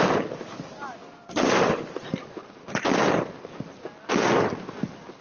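Chronos 268-shot fireworks cake firing: five loud aerial shell bursts about one and a half seconds apart, each with a short echoing tail, and smaller pops between them.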